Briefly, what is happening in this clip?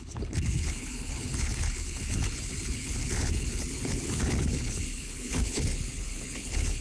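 Mountain bike descending a dirt singletrack, heard from the handlebars: tyres rolling over dirt and leaves, with wind buffeting the microphone. The bike knocks and rattles over bumps now and then.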